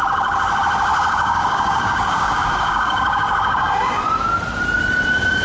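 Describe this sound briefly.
Police car siren on a Metropolitan Police BMW X5 armed response vehicle, switching between modes: a fast yelp.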